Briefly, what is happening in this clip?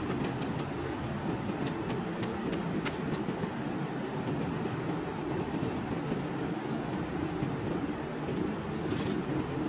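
Steady low rumble of workshop background noise.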